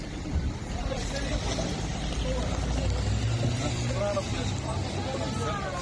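A group of people talking at once in the footage's own sound, over a steady low rumble like traffic or wind on a phone microphone.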